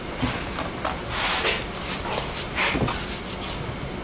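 A few faint scrapes and light taps as a razor-blade lame slashes scores into a wet, sticky sourdough loaf lying on a metal peel.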